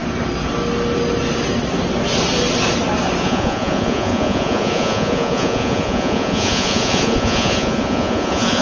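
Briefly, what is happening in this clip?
Brother TC-22B CNC drilling and tapping center running with a steady mechanical whir and hum, broken by four short hissing bursts.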